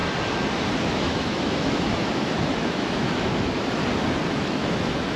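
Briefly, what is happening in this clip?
Strong calima sandstorm wind buffeting the microphone.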